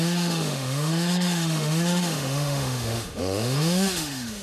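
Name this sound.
chainsaw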